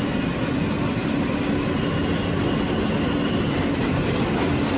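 Inside an R160 subway car running through the tunnel between stations: steady rumble of steel wheels on the rails, with a steady hum underneath.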